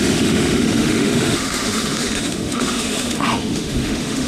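Cheese frying and sizzling in a hot nonstick pan under tortillas, a steady crackling hiss that eases slightly after the first second or so, with a few light ticks from handling the pan.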